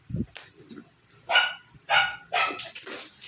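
A dog barking three or four short times in the second half, with a few soft knocks of cardboard being handled before the barks.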